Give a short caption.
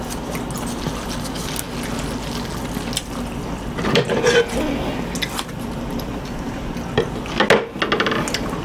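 Close-up wet eating sounds of a person slurping and chewing a mouthful of chewy spicy mixed noodles, with scattered short smacks and clicks.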